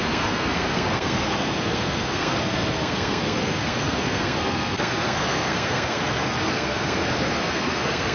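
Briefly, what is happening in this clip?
Steady rushing of a fast mountain stream and the white-water river below a waterfall.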